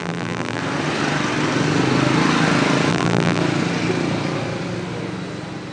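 An engine passing by: its sound swells steadily to a peak about halfway through and then fades away.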